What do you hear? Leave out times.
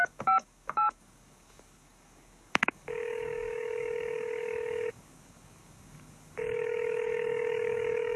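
A telephone call is placed on a touch-tone phone. The dial tone stops and the keypad beeps in two quick runs of about four digits each. After a click.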